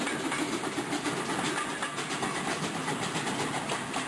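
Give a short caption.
Steam auto train (a GWR 0-6-0 pannier tank sandwiched between two autocoaches) passing close by, its wheels clicking over the rail joints.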